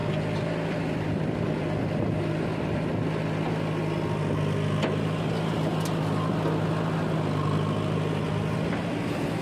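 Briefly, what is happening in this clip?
Diesel engines of a JCB 3DX backhoe loader and a tractor running steadily while soil is loaded.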